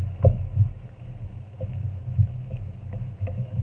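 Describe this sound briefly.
Wooden spatula stirring a chicken-and-pineapple stew in a nonstick pan: wet stirring with a series of light clicks and knocks of the spatula against the pan, over a steady low hum.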